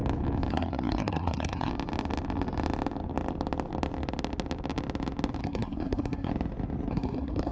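The launch roar of Space Shuttle Discovery's solid rocket boosters and three main engines, heard from about 3.5 miles away: a deep, continuous rumble laced with dense crackling.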